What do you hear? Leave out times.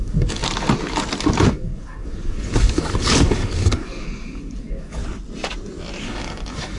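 Objects being handled and moved about: rustling and crinkling with scattered sharp clicks and knocks.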